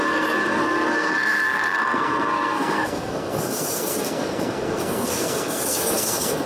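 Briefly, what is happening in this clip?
Rx-class steam locomotive whistle sounding as a chord.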